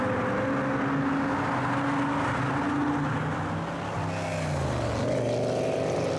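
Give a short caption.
A hot-rod coupe's engine idles with a low, pulsing beat.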